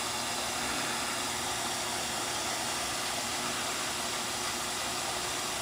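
Steady, even hiss with a faint low hum: a miniature reef aquarium's pump and water circulation running.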